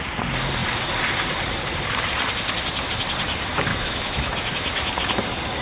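Steady outdoor background noise with a few faint clicks; from about four and a half seconds in, a fast, high, evenly repeated chirping joins it.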